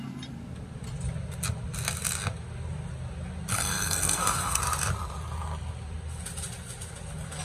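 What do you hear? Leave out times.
Intermittent metal clinks, taps and scrapes as a steel tube is fitted into the hole of a steel plate on an anvil, over a steady low engine hum.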